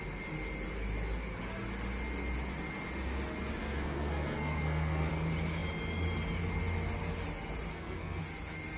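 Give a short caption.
Wind and a low rumble from a nearby tornado.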